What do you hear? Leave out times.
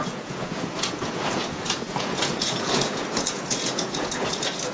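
Two Siberian husky puppies play-fighting, with small dog vocal and breathing noises over scuffling on a fabric surface.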